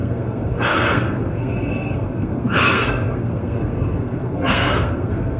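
A man breathing hard through a strenuous static hold with his legs raised, after dips. There are three forceful breaths about two seconds apart.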